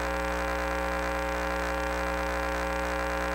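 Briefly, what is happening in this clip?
Steady electrical hum made up of several constant tones, unchanging throughout.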